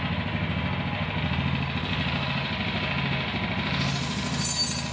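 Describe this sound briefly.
6.5 hp single-cylinder four-stroke walk-behind-tractor engine running steadily at idle.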